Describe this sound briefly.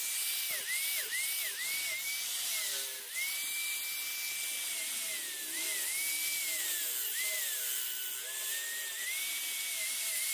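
Handheld angle grinder with a sanding disc sanding carved teak wood. A high motor whine sags and wavers in pitch each time the disc is pressed into the wood, over a steady hiss of sanding.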